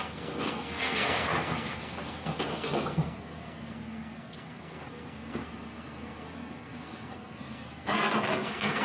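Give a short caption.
Hyundai 170W wheeled excavator's diesel engine running steadily under load. Over it come several loud bursts of broken rock clattering and scraping as the bucket dumps stone into a dump truck and digs back into the rock pile.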